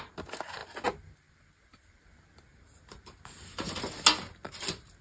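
Light clicks and plastic rustling as chocolate domes are taken from a plastic tray and set down on a ceramic plate, in two short bursts: one near the start and another about four seconds in.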